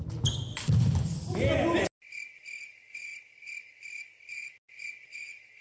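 Sharp impacts and hall noise that cut off abruptly about one and a half seconds in. Then comes a clean, even train of short high cricket-like chirps, about two a second, with no hall noise behind them.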